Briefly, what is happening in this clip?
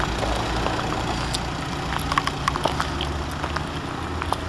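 Škoda Superb's 1.9 TDI PD four-cylinder turbodiesel idling steadily, heard from outside the car.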